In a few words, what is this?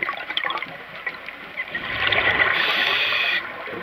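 scuba bubbles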